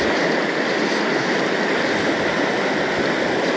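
Fast, shallow river running over a stony bed, a steady, even rush of water.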